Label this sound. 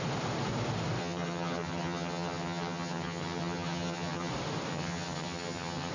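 ocean waves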